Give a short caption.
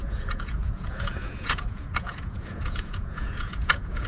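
Irregular light metallic clicks and clinks of hand tools, a socket and ratchet being worked on the engine's spark plugs, over a faint low rumble.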